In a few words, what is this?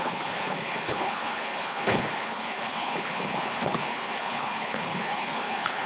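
tap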